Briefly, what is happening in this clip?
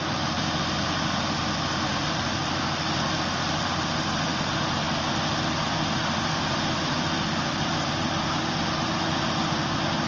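New Holland 480 tractor's diesel engine running steadily, driving a rice thresher through its shaft, together with the thresher running as rice straw is fed into it and chaff is blown out.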